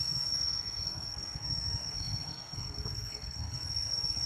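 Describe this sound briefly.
Insect calling.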